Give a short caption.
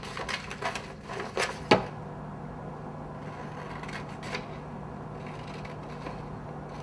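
Scissors snipping through printer paper, with the paper rustling as it is handled.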